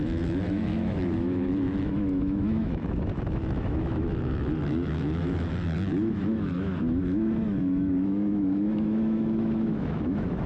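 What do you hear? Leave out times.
Motocross bike engine at full race pace, revving up and dropping back again and again through corners and gear changes, with other bikes close ahead.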